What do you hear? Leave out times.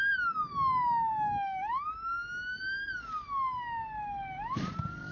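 Vehicle siren wailing in a repeating cycle.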